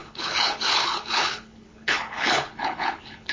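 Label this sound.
wood rubbing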